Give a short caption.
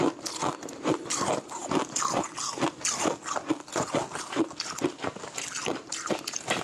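Biting and chewing a chunk of frosty crushed ice.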